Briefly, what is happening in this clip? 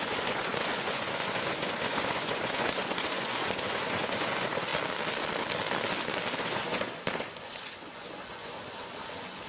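Iron Man 5 Minute Safari fireworks fountain spraying sparks with a steady hiss.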